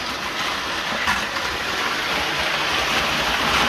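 Hornby Virgin 125 HST model train running at about half speed: a steady rushing hiss from its motor and wheels on the track, growing slowly louder toward the end as the train comes nearer.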